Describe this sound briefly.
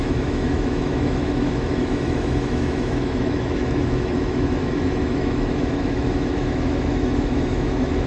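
Diesel engine of a JCB Vibromax single-drum roller running steadily as the roller drives along a stone path, heard from the driver's seat as an even, unchanging drone.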